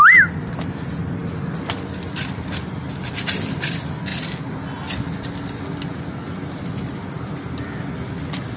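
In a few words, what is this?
whistle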